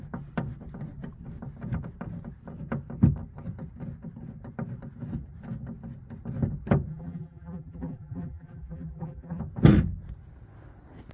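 Clicks, knocks and metallic rattles of a car door's window regulator being unscrewed and worked free from inside the door, with one louder clunk near the end.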